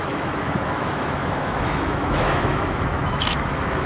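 EMD diesel locomotive running as it approaches slowly with a freight train, a steady engine and rolling-wheel noise. A short, sharp high click about three and a half seconds in.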